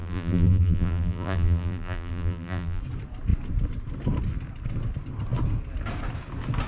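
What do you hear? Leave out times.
Bicycle rolling over a steel-grating footbridge deck, its tyres rattling and clicking on the metal mesh over a low, uneven rumble.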